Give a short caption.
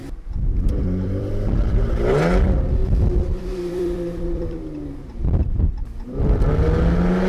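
Muffler-deleted 3.6-litre Pentastar V6 of a Ram 1500, heard from inside the cab while driving: the exhaust note climbs in pitch under acceleration and drops back again, several times over.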